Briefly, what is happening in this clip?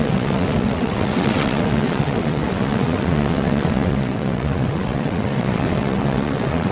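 Ocean surf breaking and washing over a rock wall in a steady rush, with wind buffeting the microphone.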